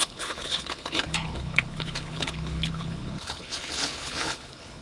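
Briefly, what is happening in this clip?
Close-up eating sounds.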